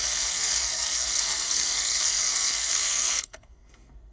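Aerosol spray can sprayed in one continuous steady hiss for about three and a half seconds, then cut off abruptly.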